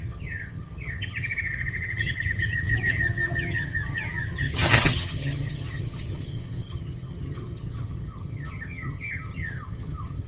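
Birds chirping outdoors over a steady high drone of insects, with a rapid run of repeated notes about one and a half seconds in. Just past four and a half seconds in, a brief sharp swish as the rope snare is sprung.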